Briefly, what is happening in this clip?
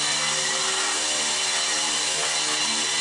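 Electric walk-behind floor scraper running steadily, its front blade scraping stuck-on rubber carpet backing off a concrete floor. A loud, steady motor hum runs throughout.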